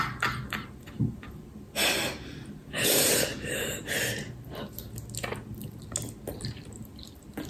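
Chewing and slurping of spicy noodles, with a few short noisy bursts and faint clicks.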